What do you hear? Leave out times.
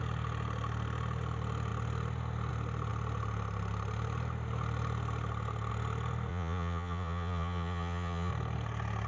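Sonalika DI 745 III Sikander 50 hp tractor's diesel engine running steadily under load while it drags a rotary tiller through a flooded paddy field.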